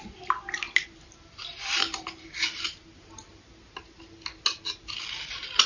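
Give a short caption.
Slate cubes being rubbed and scraped as they are cleaned: a series of short, dry, scratchy strokes that come at irregular intervals, some in quick pairs.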